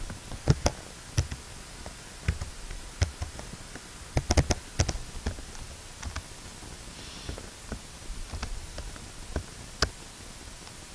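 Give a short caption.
Computer keyboard keys and mouse clicking in irregular, scattered clicks over a steady hiss.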